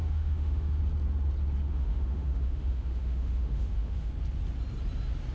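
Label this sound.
car engine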